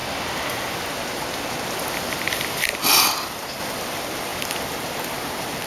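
Steady hiss of rain falling. About two and a half seconds in comes one sharp click, followed by a brief rush of noise lasting about half a second.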